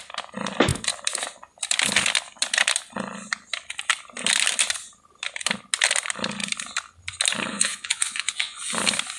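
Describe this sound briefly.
Rustling, scratching and crinkling as a kitten moves in a cardboard box and is handled, with short scratchy ticks scattered throughout.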